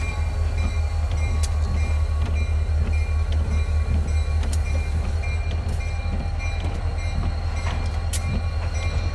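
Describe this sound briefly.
A diesel freight locomotive and its train run past at close range, with a steady low engine rumble.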